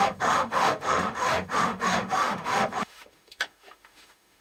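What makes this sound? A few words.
hacksaw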